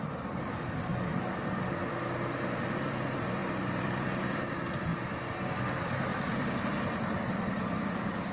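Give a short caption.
Cummins diesel engine of a Sterling Bullet service truck running as the truck drives.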